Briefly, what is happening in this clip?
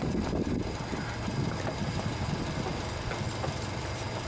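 Subaru Legacy B4 2.0GT's turbocharged 2.0-litre flat-four engine idling, with knocks and rustles of handling over it for the first part.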